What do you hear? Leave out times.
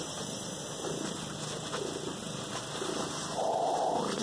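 Domestic cat purring faintly under a bedsheet.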